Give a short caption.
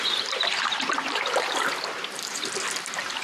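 Canoe paddle strokes on calm water.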